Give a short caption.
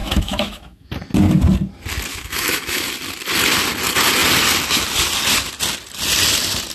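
Hands unpacking a cardboard shipping box: white tissue paper and plastic air-cushion packing rustling and crinkling.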